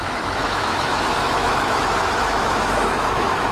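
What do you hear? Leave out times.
Three-car BR Class 108 diesel multiple unit approaching and passing close by.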